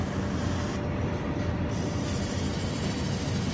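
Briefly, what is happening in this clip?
Automatic notebook-sewing machine running, its industrial sewing heads stitching the spines of ruled paper sheets fed along a conveyor: a steady, dense mechanical noise.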